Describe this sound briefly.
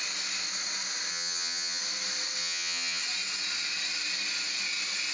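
Handheld plasma cutter cutting steel plate: a steady, unbroken hiss with a faint steady low hum underneath.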